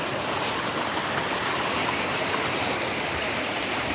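Shallow river running over rocks and stones: a steady, even rush of water.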